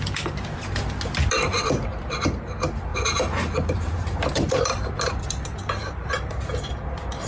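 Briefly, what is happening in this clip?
Metal clicks and knocks as the metal anchor pressure plate is handled against a wooden roof rafter.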